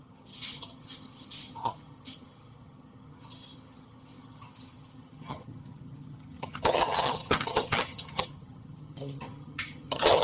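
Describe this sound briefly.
Ice cubes scooped with a metal ice scoop and tipped into plastic cups, clattering in a few loud bursts with smaller rattles and knocks in between.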